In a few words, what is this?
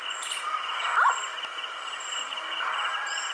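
owl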